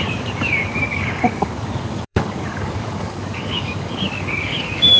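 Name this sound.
birds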